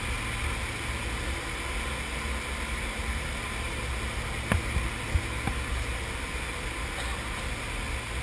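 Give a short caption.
Steady drone of a jump plane's engines and propellers with rushing air inside the cabin.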